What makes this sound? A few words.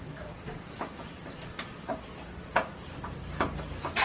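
screwdriver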